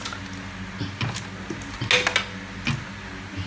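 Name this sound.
handling noise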